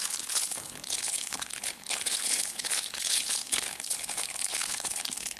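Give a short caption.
Thin clear plastic packaging bag crinkling and crackling close up as hands handle it and work out the small plastic toys inside. The crinkling is constant, with a few short pauses.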